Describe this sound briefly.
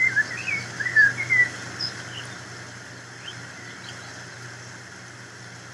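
A small songbird singing.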